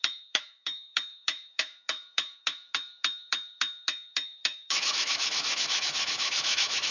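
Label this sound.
hammer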